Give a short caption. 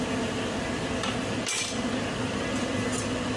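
A kitchen knife clinking against a stainless steel pot and a cutting board.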